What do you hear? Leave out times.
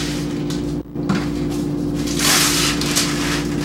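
Wax paper being pulled from its box and torn off against the box's cutting edge: crinkling paper rustles.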